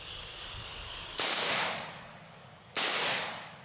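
Two rifle shots from a Bushmaster AR-15 about a second and a half apart, the first about one and a half seconds in, each ringing out over about half a second.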